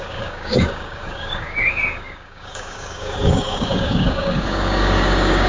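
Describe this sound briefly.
A few sharp knocks of heavy wooden timbers being shifted on pallet forks.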